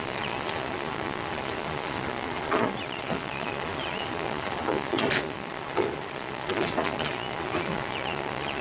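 A handful of sharp metal knocks and clanks at a semi-trailer's sliding tandem, one about two and a half seconds in, a cluster a couple of seconds later and one near the end, over a steady outdoor hiss. A few faint bird chirps come in the first half.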